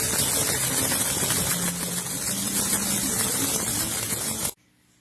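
Steady hiss with a few faint low humming tones, cutting off abruptly about a second before the end.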